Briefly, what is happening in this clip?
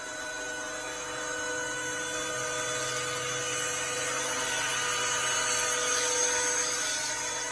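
Electric 470-size RC helicopter with a Schweizer 300C scale fuselage in flight.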